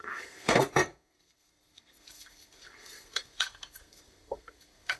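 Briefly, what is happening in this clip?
Small metal clicks and clinks of a 24 mm socket being fitted and turned by hand on the compression adjuster cap of a mountain bike suspension fork.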